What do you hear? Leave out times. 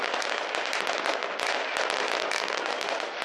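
A long string of firecrackers crackling without pause, a dense rattle of small sharp bangs that keeps an even level throughout, with stadium crowd noise under it.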